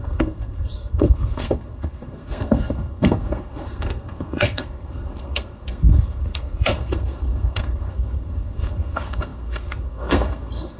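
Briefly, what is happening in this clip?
Irregular sharp plastic clicks and knocks from a new air filter being fitted into the Suzuki Carry's airbox and the housing being clipped shut.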